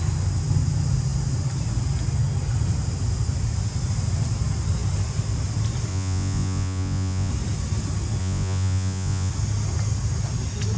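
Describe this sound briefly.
Insects droning steadily and high-pitched in the background, with a steady low rumble underneath.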